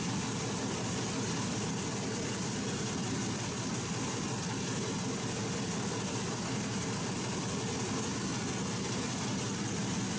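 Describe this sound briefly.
TU7A narrow-gauge diesel locomotive's V12 diesel engine idling steadily at close range, a loud, even, low engine sound.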